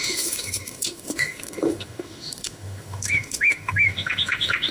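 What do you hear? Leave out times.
A bird singing nearby.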